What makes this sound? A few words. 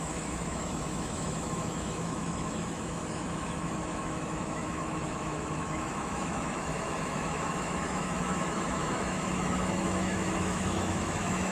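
truck engine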